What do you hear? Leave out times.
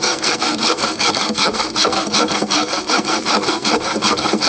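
Wooden-framed bow saw cutting through a log in quick, steady back-and-forth strokes.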